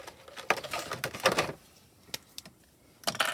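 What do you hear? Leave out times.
Light clicks and taps of craft tools on a glass media mat as a marker is uncapped and dabbed to color a tiny paper buckle.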